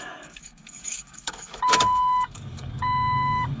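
Keys jangling on the Jeep Wrangler's ignition key as it is turned, then the dashboard warning chime beeping twice, evenly spaced, as the ignition comes on, with a low steady hum starting up.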